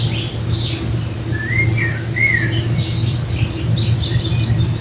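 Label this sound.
bird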